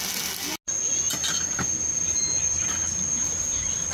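A brief hiss, the sizzle of foil-wrapped fish on a camping griddle, cuts off under a second in. It gives way to a steady, high-pitched insect whine, with a few light clinks of spoons against pots and plates.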